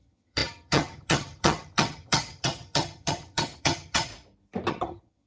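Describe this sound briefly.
Hand hammer striking a metal band being formed into a homemade piston ring compressor.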